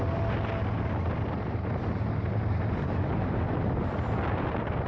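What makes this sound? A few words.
train horn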